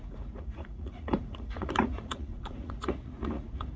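Chewing of a crunchy cracker: a run of short, irregular crisp crunches and clicks.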